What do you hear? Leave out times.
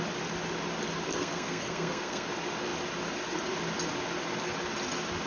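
Steady hum and hiss of a running fan, with soft squishing and a few small clicks of fingers mixing rice and fish curry on steel plates while eating.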